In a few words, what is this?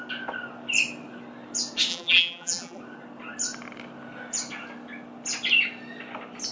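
bird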